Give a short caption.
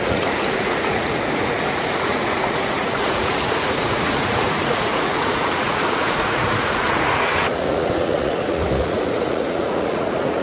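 Steady rush of river water flowing through rippling shallows.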